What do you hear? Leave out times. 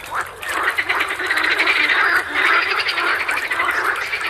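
A chorus of water frogs croaking, their paired white vocal sacs inflated at the sides of the head.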